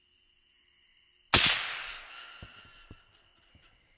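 A single rifle shot about one and a half seconds in, its report rolling away and fading over about a second, followed by a few faint knocks. Insects trill steadily in the background.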